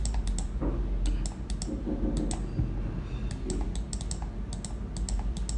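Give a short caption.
Computer keyboard and mouse clicking in irregular taps, some close together, over a low steady hum.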